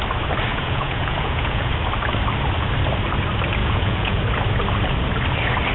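Steady low hum with a faint hiss from greenhouse machinery running, with a few faint ticks scattered through it.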